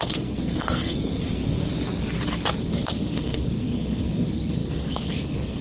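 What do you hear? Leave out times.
Forest ambience: insects chirring steadily at a high pitch over a low rumble, broken by a few short sharp clicks or snaps.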